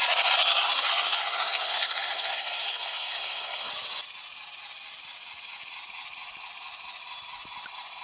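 Metal wheels of O gauge model passenger cars rolling and rattling over three-rail track, loud as the cars pass close and fading as they move away. About four seconds in it drops abruptly to a fainter, steady rolling noise as the train runs along a curve further off.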